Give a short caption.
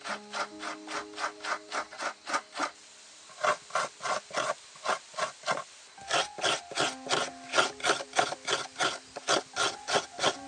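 Fresh coconut half being grated on the toothed metal blade of a hand coconut scraper.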